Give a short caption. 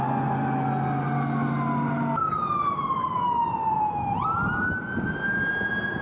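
Emergency sirens of a fire engine and an ambulance running on a call: a long wail rising and falling slowly.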